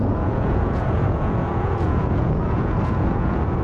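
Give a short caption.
Trophy-bug off-road race car driving fast over a desert dirt track, with steady engine, tyre and wind noise heard from on board.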